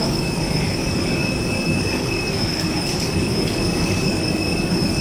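Steady low drone of airport machinery with a few faint, unchanging high-pitched whines, heard through the window glass beside a parked jet airliner.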